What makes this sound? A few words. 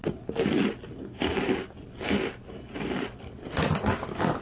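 chewing snack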